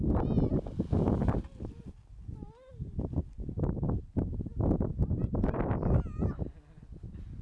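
A young child's high-pitched squeals and short calls, a few separate ones, over loud, uneven rumbling noise.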